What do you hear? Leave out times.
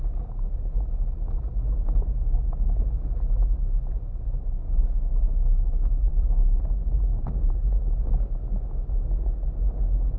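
Steady low rumble inside a car's cabin as it drives along a rough, potholed road.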